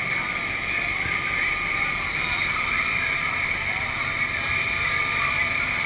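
Amphibious truck running on water: its engine drones steadily under way, with water rushing along the hull and a thin steady whine over it.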